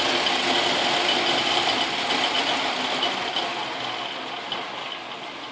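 Logan metal lathe, its motor on a variable-frequency drive, running with a steady mechanical drone and whine, then slowing down as the drive ramps the motor down. The sound fades over the last two seconds or so.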